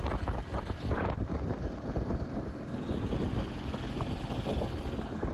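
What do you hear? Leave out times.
Wind buffeting the microphone over the running engine and road noise of an open-backed loader rickshaw travelling at speed.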